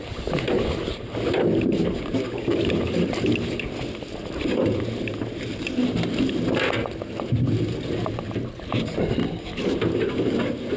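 Muffled, irregular knocking and rustling from hand-hauling and picking a salmon gillnet in a boat, dulled by a waterproof camera case, with one louder sharp knock about six and a half seconds in.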